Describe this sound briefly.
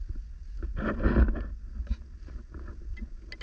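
Wind buffeting the microphone, a steady low rumble.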